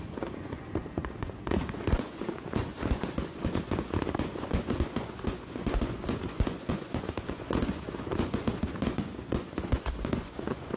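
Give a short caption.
New Year fireworks display.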